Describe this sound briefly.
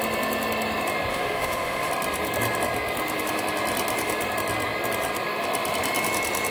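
Moulinex electric hand mixer running steadily.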